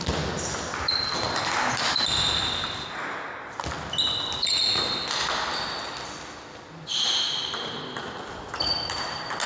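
Table tennis rally with a plastic 40+ ball: a run of sharp clicks as it strikes the paddles and the table, ringing in a large hall, with a short lull about two thirds of the way through.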